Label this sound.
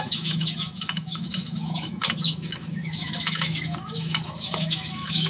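hand tools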